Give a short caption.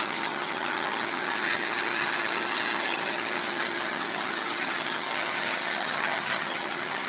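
OO gauge model trains running on the layout's track: a steady hum from the locomotive motor with the wheels running along the rails.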